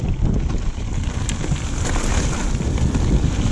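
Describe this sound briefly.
Mountain bike descending a loose gravel trail: wind buffeting the camera microphone over tyre noise on gravel, with frequent knocks and rattles from the bike over bumps.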